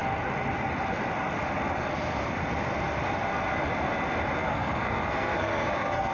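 Pesa 19WE electric multiple unit pulling into a station platform, its running noise growing gradually louder as it approaches, with a few faint steady tones over it.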